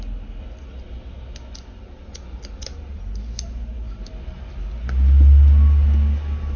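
Scattered small metal clicks and taps of a precision screwdriver working a tiny screw into the back plate of an iPhone screen. About four and a half seconds in, a low rumble lasts a second or so.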